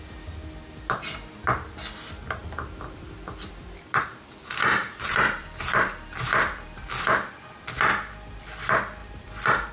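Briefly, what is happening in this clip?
Kitchen knife chopping a broccoli stem on a wooden cutting board.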